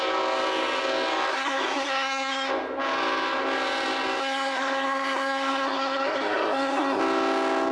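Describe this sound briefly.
Leslie RS5TFX five-chime locomotive air horn sounding a steady chord.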